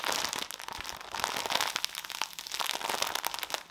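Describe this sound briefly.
Plastic wrap around a pack of kitchen sponges crinkling and crackling as the pack is squeezed and handled close to the microphone, a dense, irregular crackle.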